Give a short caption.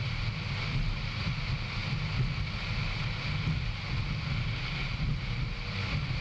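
Racing powerboat running at speed, heard from a camera mounted on its deck: a steady, loud engine drone mixed with wind buffeting the microphone and water rushing past the hull.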